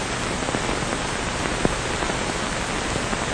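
Steady hiss and static of an old film soundtrack between lines of narration, with one faint click about one and a half seconds in.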